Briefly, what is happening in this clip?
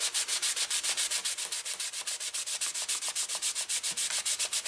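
A green pad rubbed rapidly back and forth over a dyed leather holster, buffing off leather conditioner.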